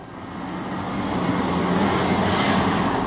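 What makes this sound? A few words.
vehicle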